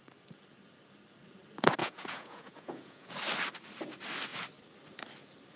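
Handling noise from a phone that is recording while it is moved: a sharp knock about two seconds in, then two rustling, scraping swishes and a few small clicks.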